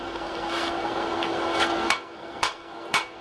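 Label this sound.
hammer on anvil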